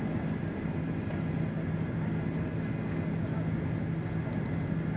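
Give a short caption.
Cabin noise of a Boeing 767-400ER in its climb after takeoff: a steady drone of the turbofan engines and rushing air, with a strong low hum, heard inside the cabin by the wing.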